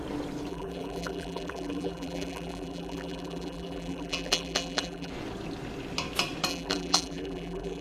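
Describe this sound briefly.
Food frying in a pan of hot oil: a steady sizzle.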